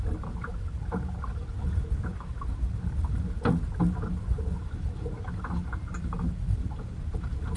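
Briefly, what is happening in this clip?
Steady low rumble of water and wind around a small fishing boat drifting at sea.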